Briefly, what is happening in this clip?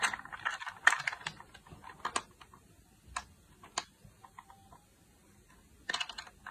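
Plastic clicking and ratcheting of a VTech Switch & Go Dinos Spinosaurus toy's jointed parts being twisted and snapped into place by hand as it is transformed, with handling rustle; irregular sharp clicks between short bursts of scraping.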